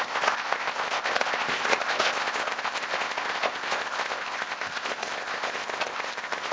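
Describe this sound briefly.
Steady rain falling on a clear plastic umbrella overhead and on wet rock, a dense even hiss of drops with scattered sharper taps.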